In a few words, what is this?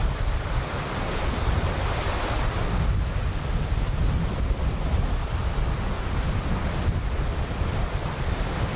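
sea waves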